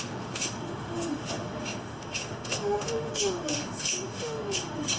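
Light, sharp clicking, about three or four clicks a second at an uneven pace, as a nut is turned by hand onto the threaded rod holding a ceiling fan's glass light bowl.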